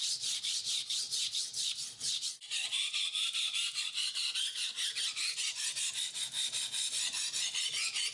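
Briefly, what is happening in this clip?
Sugimoto Japanese kitchen knife blade stroked rapidly back and forth on a sharpening stone, grinding down the whole edge line to even out the bevel geometry.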